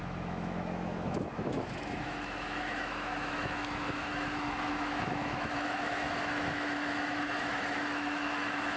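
Peterbilt truck's diesel engine idling, first a low steady hum as heard inside the cab. After a knock about one and a half seconds in, it is heard from outside the cab as a louder, even hiss with one steady hum.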